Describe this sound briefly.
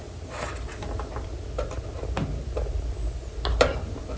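Fingers pressing small plastic screw caps into place on the inspection cover of an electric water heater: faint, irregular light clicks and taps.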